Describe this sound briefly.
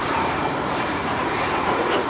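Land Rover Discovery 4's doors and tailgate being handled.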